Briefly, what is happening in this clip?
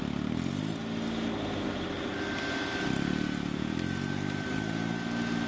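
Rice combine harvester's diesel engine running under changing load, its speed rising and falling again and again.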